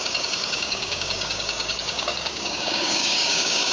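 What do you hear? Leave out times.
Roundhouse 'Jack' 0-4-0 live-steam garden-railway locomotive working hard, with rapid steady exhaust chuffs and steam hiss, as its train of sand wagons rattles over the track.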